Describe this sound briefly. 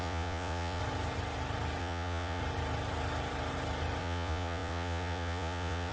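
Easy Kleen Magnum 4000 hot pressure washer's engine and pump running steadily, with the Mosmatic flat surface cleaner spraying and scrubbing a concrete sidewalk.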